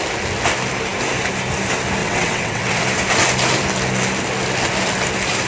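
Plastic bags crinkling and rustling as bagged clothes are handled, with a few sharper crackles, over a steady hiss and a faint low hum.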